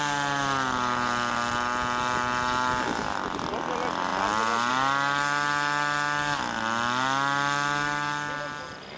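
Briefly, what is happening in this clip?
Radio-controlled model tow plane's engine and propeller droning steadily.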